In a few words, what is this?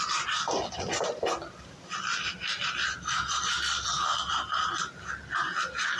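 toothbrush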